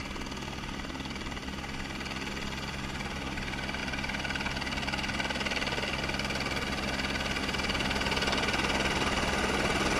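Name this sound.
helicopter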